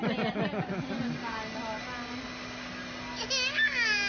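Electric hair clippers running with a steady hum. Near the end a toddler starts to cry.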